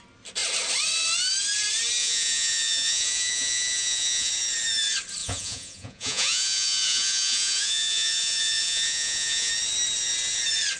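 Corded electric drill boring holes for anchor bolts at a concrete door opening: the motor spins up with a rising whine, runs steadily for about four seconds, stops near the middle, then starts again and runs until just before the end.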